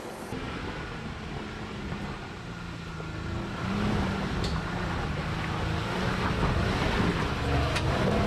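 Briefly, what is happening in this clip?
A 4x4's engine revving hard and unevenly as it is driven up a slick clay hill.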